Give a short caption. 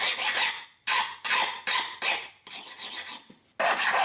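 Round chainsaw file scraped across the edge of a freshly quenched 1084 steel knife blade, a file test showing the blade is very hard. A long stroke comes first.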